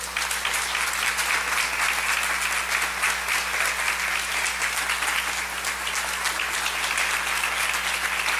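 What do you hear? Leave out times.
Congregation applauding after a vocal solo.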